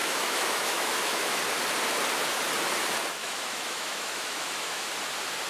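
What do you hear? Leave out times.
Water rushing over a waterfall and through rocky stream cascades: a loud, steady rush.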